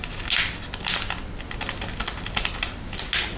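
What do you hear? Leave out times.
Wrapper of a Magnum Double Chocolate bar crinkled and handled between the fingers close to the microphone.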